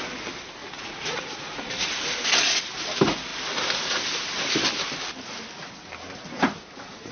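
Crinkling and rustling of a foil emergency blanket and clothing as rescuers handle a trapped casualty, loudest in the middle, with a few sharp knocks.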